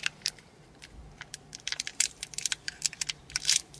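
Thin plastic wrapper of a Toxic Waste sour candy being crinkled and torn open by hand: a quick run of sharp crackles that gets busier about halfway through.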